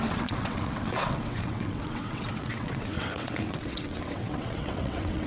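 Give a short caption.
A bicycle riding over a paved road: steady tyre rumble mixed with wind on the microphone, with a few sharp clicks and rattles from the bike.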